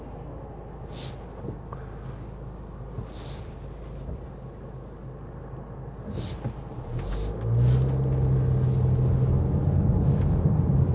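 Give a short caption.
Cabin sound of a 2015 Range Rover Evoque's 2.0-litre TD4 four-cylinder diesel.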